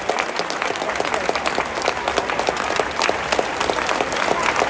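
Stadium applause: many hands clapping, with sharp single claps standing out close by.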